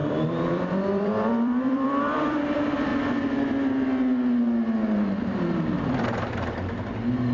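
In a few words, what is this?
motorcycle engine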